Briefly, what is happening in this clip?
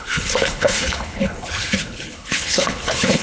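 A thin wooden rolling pin rolling qutab dough out on a wooden board: irregular clacks and knocks of the pin against the board, with soft rolling scrapes between them.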